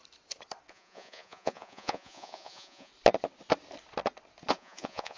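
Handling of a plastic VHS cassette and its worn cardboard sleeve: an irregular run of clicks, knocks and light rustling. The loudest knock comes about three seconds in.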